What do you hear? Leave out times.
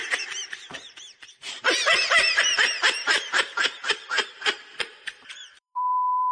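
High-pitched laughter.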